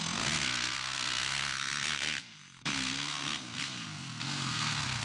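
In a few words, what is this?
dirt bike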